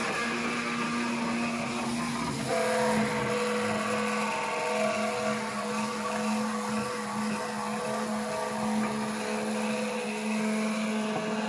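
Handheld immersion blender running continuously in a pot of thick roasted-vegetable soup, a steady motor whine with the churn of the purée as the soup is blended smooth.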